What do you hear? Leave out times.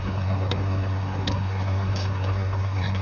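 Komatsu D53P bulldozer's diesel engine running steadily at a low hum, with frequent sharp clicks and clanks throughout.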